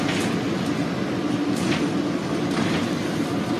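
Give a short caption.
Cabin noise of a 2019 Nova Bus LFS hybrid city bus under way: a steady low drone from the drivetrain and road.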